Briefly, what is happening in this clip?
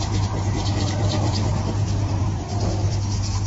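Coloured pencil scratching on paper in quick back-and-forth strokes, faint, coming in a few runs with short pauses between them. A steady low hum runs underneath.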